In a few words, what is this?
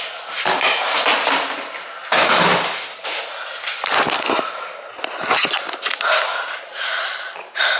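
luggage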